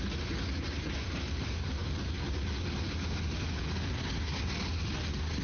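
Coal hopper cars of a freight train rolling past close by: a loud, steady rumble of steel wheels on rail with a deep low drone.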